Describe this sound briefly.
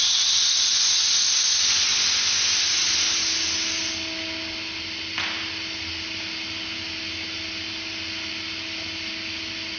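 Homemade wind instrument of plastic tubing and air bladders.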